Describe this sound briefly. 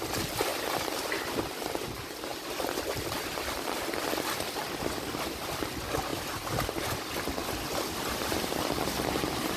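Heavy rain falling and floodwater running: a steady hiss filled with many small ticks of drops.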